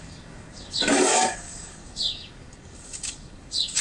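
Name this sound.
bird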